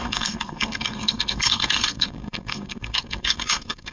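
Typing on a computer keyboard: a quick, uneven run of key clicks, with one louder click near the end.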